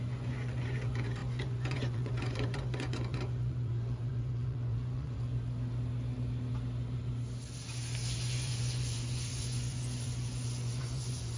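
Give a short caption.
Kitchen work: a steady low hum of running equipment.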